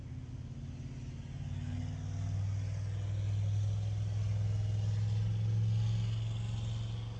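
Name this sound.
boat engine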